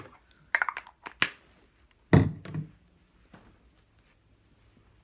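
A few quick sniffs about half a second in, someone smelling freshly sprayed perfume, then a dull thump along with a single spoken word.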